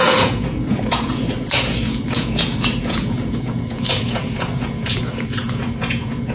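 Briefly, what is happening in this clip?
A metal spoon clinking and scraping against a stainless steel bowl while eating, with chewing between.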